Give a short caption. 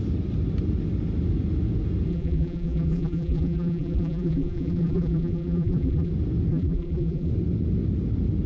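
Steady, low-pitched cabin noise inside a Boeing 737-800 in flight: the drone of its CFM56-7B jet engines mixed with airflow noise along the fuselage, with no rise or fall.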